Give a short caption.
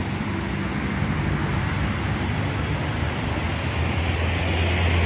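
Road traffic on an urban roundabout.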